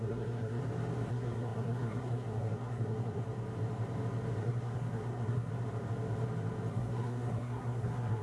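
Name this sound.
exhaust fan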